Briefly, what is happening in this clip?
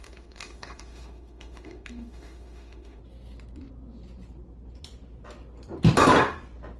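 Scattered light clicks and rustles of a curling iron and hair being handled during styling.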